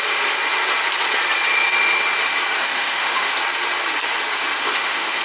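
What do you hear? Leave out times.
Masking tape being picked up with a small blade and peeled off a freshly painted plastic motorcycle fairing, heard as scattered light ticks and a few short scratchy rustles over a steady mechanical hum.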